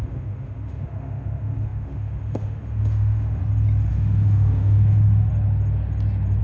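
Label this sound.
machine hum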